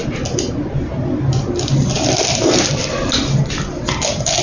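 Soft sucking and slurping at a frozen Kool-Aid ice held in a small plastic cup at the mouth, starting about one and a half seconds in, with a few small clicks of the cup near the end.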